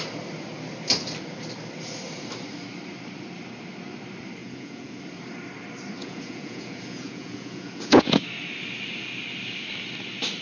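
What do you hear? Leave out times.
Tunnel car wash machinery running: a steady mechanical noise of conveyor, spinning brushes and water spray, broken by a few sharp knocks and clacks.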